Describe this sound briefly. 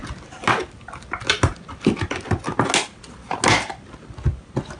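Small plastic slime tubs and their packaging being handled: an irregular series of clicks, taps and light rustles.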